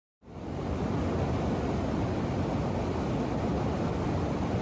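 Fast mountain stream running high, its white water rushing over rocks in a steady, loud rush that starts suddenly about half a second in after silence.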